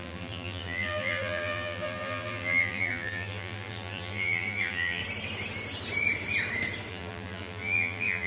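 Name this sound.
bird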